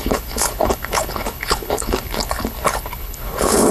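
Close-miked chewing of deep-fried Korean snack food, a run of many short crisp crunches and crackles, with one louder, longer rush of noise near the end.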